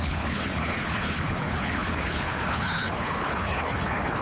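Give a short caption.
A train rolling past close by: a steady, loud rumble and rail noise.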